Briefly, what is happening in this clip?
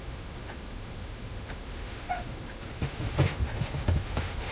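Cardboard box rustling and bumping as two cats play-fight in and against it.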